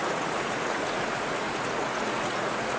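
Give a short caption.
Steady rushing of flowing water, even and unbroken throughout.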